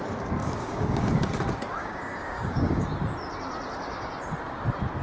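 Wind buffeting the microphone in uneven gusts, making a low rumble. A short, faint high chirping comes about halfway through.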